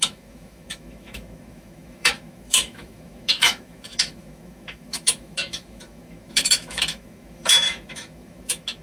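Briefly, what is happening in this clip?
Irregular sharp metal clicks and clinks of a 13 mm wrench working a bolt loose on a Coleman CT100U minibike, coming in ones and short clusters.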